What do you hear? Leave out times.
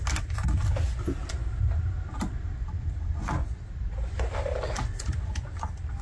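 Scattered small plastic clicks over light handling noise.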